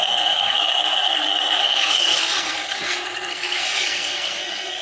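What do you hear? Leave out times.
Radio-controlled toy dump truck driving past.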